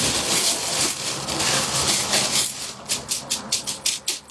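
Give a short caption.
Clear plastic bag crinkling as it is squeezed and turned in the hands.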